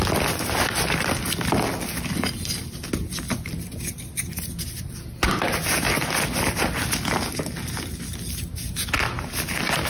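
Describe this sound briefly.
Chalk crunching and crumbling, with irregular crackling and several sharp cracks as pieces break.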